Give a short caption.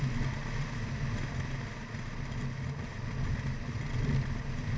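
Mini Cooper R55 Clubman driving briskly up a winding mountain road: a low, unsteady rumble of engine and road noise that swells and eases as the car accelerates and slows through the bends.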